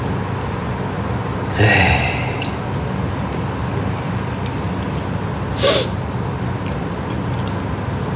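A person eating from a bowl against a steady low background hum, with two short hissing noises, one about one and a half seconds in and one about five and a half seconds in.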